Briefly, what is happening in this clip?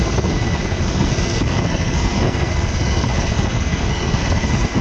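MH-60R Seahawk helicopter in flight, heard from inside the cabin at the open door: loud, steady rotor and twin turboshaft engine noise with a steady high turbine whine over a dense low rumble.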